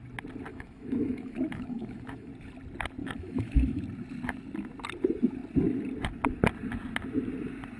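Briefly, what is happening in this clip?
Underwater sound from a snorkeler's camera: a muffled, wavering low rumble of moving water, with scattered sharp clicks and pops.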